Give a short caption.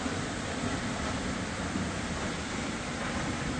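A waterfall pouring at close range: a loud, steady rush of falling water and spray.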